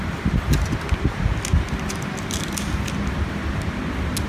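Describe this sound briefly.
Plastic parts of a technical model assembly kit being handled and fitted together: light clicks and clatter of perforated plates and brackets.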